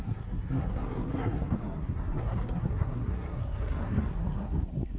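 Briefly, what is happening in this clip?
Wind buffeting the microphone of a camera on a fat bike riding fast down a dirt trail, with the rumble of the wide tyres on the dirt, loud and steady with a few brief lulls.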